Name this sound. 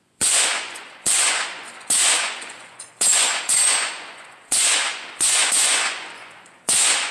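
gun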